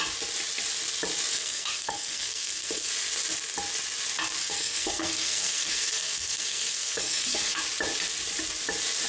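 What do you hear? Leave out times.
Chopped onions sizzling in hot oil in a metal pan while being sautéed, with irregular scrapes and clicks of a stirring utensil against the pan.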